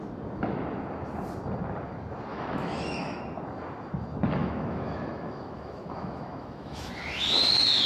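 Diwali firecrackers going off around the building: a steady crackle with a few sharper bangs, one about half a second in and a louder one about four seconds in. Near the end a whistling firework lets out a loud, shrill whistle that rises and then falls in pitch.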